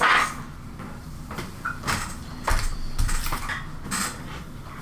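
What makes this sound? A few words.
card handling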